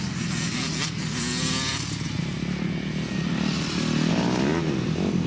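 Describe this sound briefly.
Small dirt bike engine riding on a dirt track, its pitch rising and falling again and again as the throttle opens and closes through the turns and jumps.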